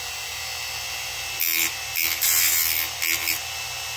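Dremel rotary tool with a cutting disc running on its lowest speed. From about one and a half seconds in, several short rasping bursts as the disc cuts moulding flash off the edge of a plastic model kit part.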